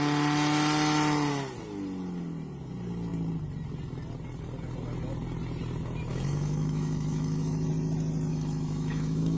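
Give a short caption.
Portable fire pump's engine running.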